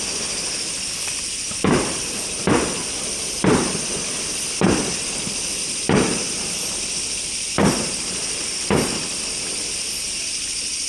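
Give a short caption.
Fireworks going off.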